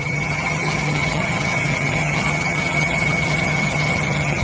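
Turbodiesel Toyota Fortuner engine idling steadily, with a steady high whine over it.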